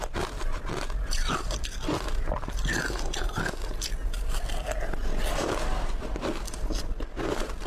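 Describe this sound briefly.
Close-miked biting and chewing of frozen ice coated in matcha and milk powder: a dense, continuous run of crisp crunches.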